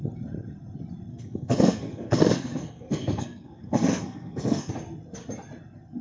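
A train rolling past, its wheels knocking over rail joints in a repeating clickety-clack, heard as groups of three sharp knocks over a steady rumble.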